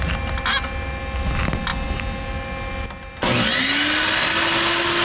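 Porter-Cable metal-cutting chop saw switched on about three and a half seconds in, its motor spinning up with a rising whine and then running steadily at speed, free of the bolt before the cut. Before it starts there are only a few light clicks.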